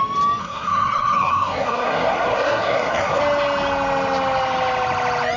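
Fire truck siren. It rises in a wail, switches to a rapid warble for about three and a half seconds, then dips and rises once more before falling away. A second, steadier tone slides slowly downward beneath it.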